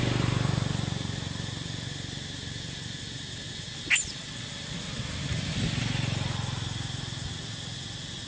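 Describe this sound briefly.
Roadside ambience: a steady insect drone over a low hum.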